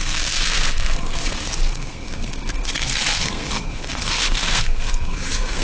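Charred, dry corn husk being torn and peeled back from a roasted ear of corn: several short bursts of crackly rustling and tearing.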